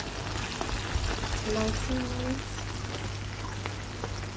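Coated chicken pieces frying in hot oil in a pan: a steady sizzle full of small crackles.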